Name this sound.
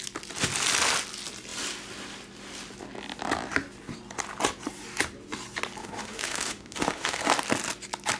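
shrink wrap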